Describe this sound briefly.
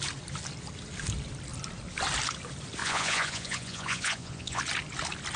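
Shallow floodwater trickling and sloshing, with scattered splashes as hands and a mesh hand net move through it to catch fish. A faint steady low hum sits underneath.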